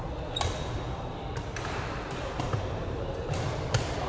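Badminton rally: several sharp smacks of rackets hitting the shuttlecock, the loudest about four seconds in, with soft thuds of players' feet on the wooden court. It all echoes in a large sports hall.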